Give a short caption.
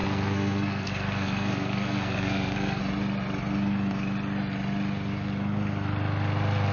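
Walk-behind gas lawn mower with a rear grass bag running steadily while cutting grass.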